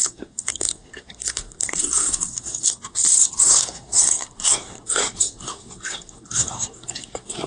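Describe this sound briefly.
A person biting into and chewing a piece of crisp kouign-amann, a buttery French pastry with a caramelized sugar crust.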